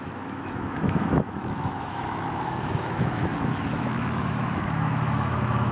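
Road traffic passing on a bridge, with a vehicle's engine hum growing louder over the last couple of seconds as it approaches. There are a couple of short knocks about a second in.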